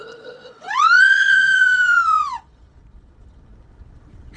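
A woman screams once, one long high scream of nearly two seconds that rises at the start and falls away as it ends.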